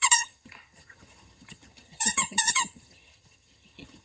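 Plush dog toy's squeaker squeaking as the toy is squeezed: once at the start, again just under half a second in, then a quick pair about two to two and a half seconds in. Each squeak is short, shrill and steady in pitch.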